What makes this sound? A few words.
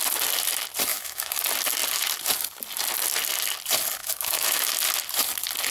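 slime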